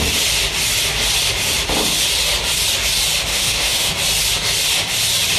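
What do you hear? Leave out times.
Chalkboard eraser scrubbing across a chalkboard, wiping off chalk writing in repeated strokes: a high, dry rubbing hiss.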